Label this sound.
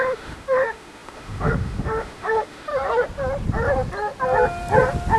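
hound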